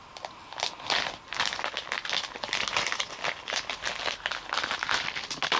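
Packaging of a small cat toy crinkling and rustling in irregular crackles as it is opened by hand, starting about half a second in.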